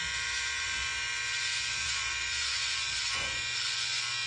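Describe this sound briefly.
Electric hair clipper running with a steady buzzing hum while trimming beard hair along the jawline, its upper hiss shifting as it is moved through the hair.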